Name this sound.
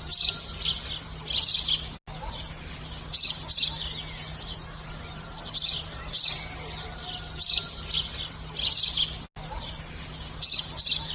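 bird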